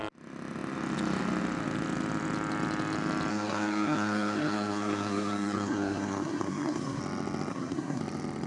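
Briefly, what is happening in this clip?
Engines of radio-controlled scale model airplanes running on a runway. The first engine's note slides gradually lower.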